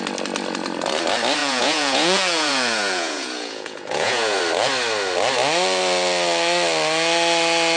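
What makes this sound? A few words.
chainsaw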